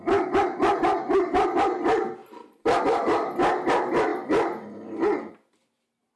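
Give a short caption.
German shepherd barking at a stranger outside: territorial alarm barking. Loud rapid volleys of barks come first.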